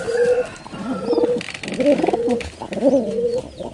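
Domestic pigeons cooing, a run of low coos, some held on one note and others rising and falling.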